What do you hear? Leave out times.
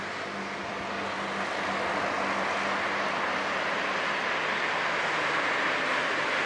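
Jet engine noise from a Boeing 737-400's two CFM56 turbofans at takeoff power during the takeoff roll, growing steadily louder as the airliner speeds down the runway toward the listener.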